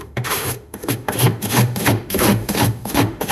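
Metal spoon scraping through flaky frost built up in a freezer, in quick rasping strokes about four a second. They begin shortly after the start and stop near the end.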